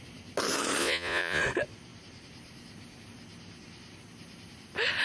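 A person's heavy breath out, lasting about a second and starting about half a second in, then a short breath near the end.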